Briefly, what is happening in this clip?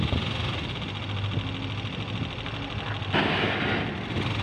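Motorcycle engine running under way, with steady road and wind noise.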